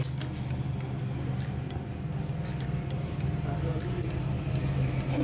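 A steady low mechanical hum runs throughout, with a few faint clicks and taps from a fusion splicer's fibre clamps and lid being handled as fibres are loaded.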